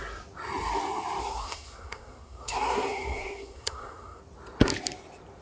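A man breathing out heavily twice, short breathy huffs, with a few faint sharp clicks of handled gear, the loudest about four and a half seconds in.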